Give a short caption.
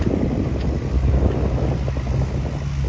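Heavy diesel engines of earthmoving machines, a bulldozer and dump trucks, running under load. The sound changes abruptly several times between clips.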